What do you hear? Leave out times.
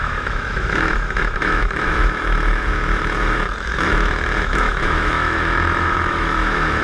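Twin-engine dirt kart running at speed, engine pitch rising as it accelerates and dropping as it backs off for corners, several times over, with a low rumble underneath.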